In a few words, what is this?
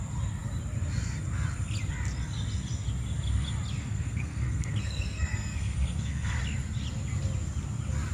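bird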